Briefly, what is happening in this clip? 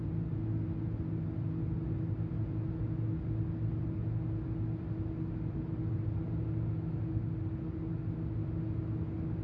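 Steady low drone of a ship's engines and machinery: a few constant hum tones over an even rushing noise, with no change in speed or load.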